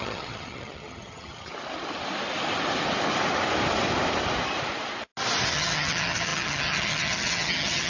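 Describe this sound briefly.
Sea waves breaking and washing up a beach, a steady rushing surf that swells and ebbs.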